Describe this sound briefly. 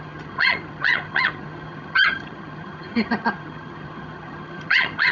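Tiny Yorkshire terrier puppy yapping: seven short, high-pitched yaps in irregular bursts.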